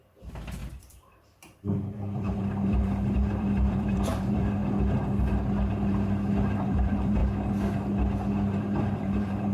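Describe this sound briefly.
Midea front-loading washing machine tumbling a wet blanket during the rinse.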